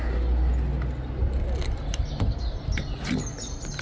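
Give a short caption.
Small birds chirping repeatedly in the background over a low steady hum, with a few sharp clicks from the plastic roof-rail trim and its clips as a plastic pry tool works them loose.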